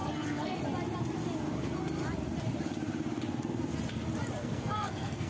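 People talking in the background over a loud, steady low rumble.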